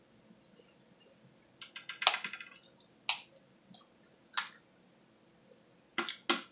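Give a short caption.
Shrimp shells being peeled off by hand, making scattered sharp clicks and crackles.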